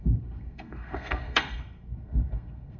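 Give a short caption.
Knocks and clatter of a cordless drill-driver and metal parts being handled while bolting the head back onto a Gast PCA-10 compressor.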